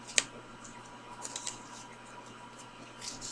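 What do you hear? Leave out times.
Folded Post-it note paper being handled and pressed together.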